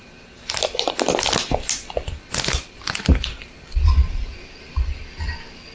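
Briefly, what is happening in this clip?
Thin plastic piping bag crinkling and rustling as a silicone spatula scrapes thick pumpkin cream out of a saucepan and pushes it into the bag. It comes in two bursts of crackly rustling, with a few soft low thuds between.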